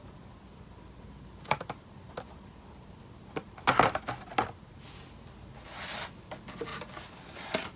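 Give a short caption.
Hot Wheels cars in card-and-plastic blister packs being handled and set down on a wooden tabletop: scattered sharp taps and clicks with short crinkling rustles of the plastic.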